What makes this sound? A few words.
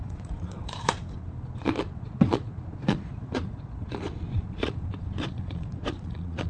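chewing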